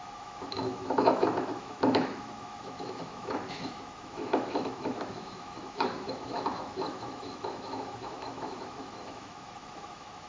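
A stainless steel rod being twisted by hand into a perforated stainless steel plate: irregular metallic clicks and scrapes, densest in the first half and thinning out near the end.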